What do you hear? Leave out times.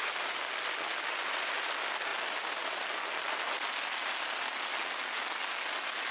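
Heavy downpour falling on tent and tarp fabric: a steady, dense hiss of rain.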